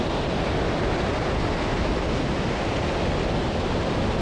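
Steady rush of ocean surf breaking on the beach, mixed with wind buffeting the microphone.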